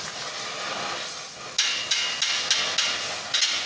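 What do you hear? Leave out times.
Oxy-acetylene torch flame hissing steadily as it heats a wrapped steel collar.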